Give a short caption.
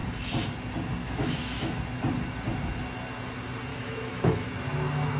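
2012 Haas VF-3SSYT vertical machining center running, its table traversing under the spindle.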